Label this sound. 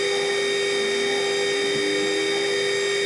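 lathe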